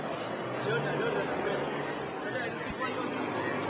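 Indistinct chatter of several people over steady outdoor background noise.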